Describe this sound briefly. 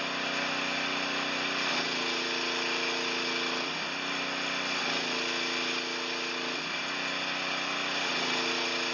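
Gasoline engine of a 2,700 PSI BE pressure washer running with its pump under load, now running well after clearing a backfire.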